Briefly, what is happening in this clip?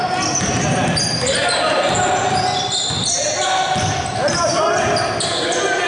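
A basketball being dribbled and bouncing on a hardwood gym floor during live play, ringing in a large echoing hall.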